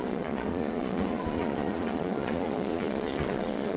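Miniature railroad cars rolling along the track, heard from aboard: a steady rumble of steel wheels on rail with irregular clicks over the rail joints.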